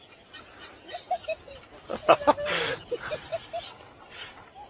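A flock of birds giving a string of short calls, with a louder burst of sound a little past two seconds in.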